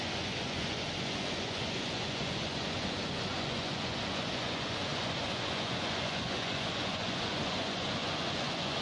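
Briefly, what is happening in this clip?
A vehicle engine running while driving along a road.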